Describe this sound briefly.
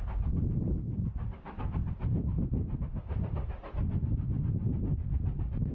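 Strong wind buffeting the microphone, over a steam locomotive working a train in the distance with its exhaust chuffing.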